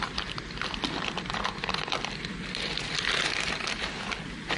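Plastic bag crinkling and rustling as it is handled, with many irregular sharp crackles.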